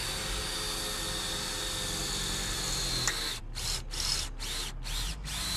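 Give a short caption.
Cordless drill drilling at a steel bracket on a metal frame rail.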